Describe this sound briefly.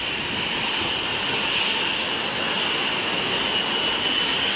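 Jet airliner turbofan engines at taxi power: a steady rush with high whines that slowly rise and fall in pitch.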